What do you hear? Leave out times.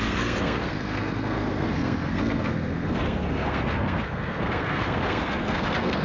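Motocross dirt bike engine revving up and down as it accelerates and shifts around a dirt track, heard from a helmet-mounted camera. The sound changes abruptly a few times where clips are joined.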